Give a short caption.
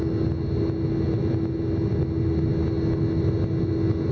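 Jet airliner's engines at takeoff thrust, heard from inside the cabin beside the engine.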